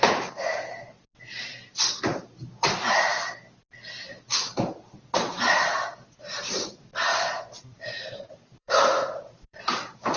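A person breathing hard and fast from exertion during a dumbbell workout, a quick run of heavy, faint breaths in and out.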